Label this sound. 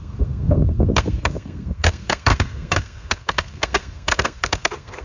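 Roman candle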